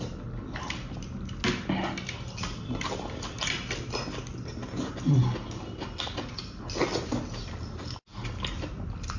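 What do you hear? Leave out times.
Close-up eating by hand: chewing and mouth-smacking on mutton and rice, with metal rings and bracelets clinking, and a few short falling 'mm' sounds from the eater.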